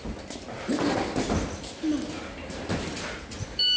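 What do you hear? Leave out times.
Boxing sparring: irregular thuds and knocks of gloved punches and footwork on the ring canvas, with a few short grunts.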